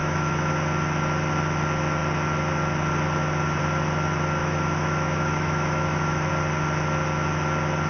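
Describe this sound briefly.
Powered parachute's rope-started engine and propeller running at a steady pitch in level flight, heard from the cart, an unbroken loud drone.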